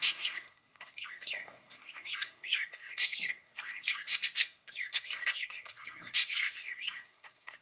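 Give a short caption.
Green-cheeked conure chirping and squawking: a long run of short, rapid calls with brief pauses between bursts.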